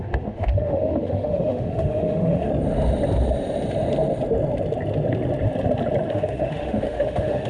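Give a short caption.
Underwater sound of scuba diving, heard through a camera housing: a steady gurgling rumble of regulator exhaust bubbles and water noise.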